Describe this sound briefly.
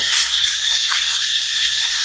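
Steady insect chorus, a continuous high buzzing with one tone standing out, and a few faint ticks over it.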